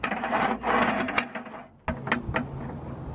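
Table saw miter gauge being slid and handled on the metal saw table: a scraping rub for about a second and a half, then a run of sharp clicks and knocks.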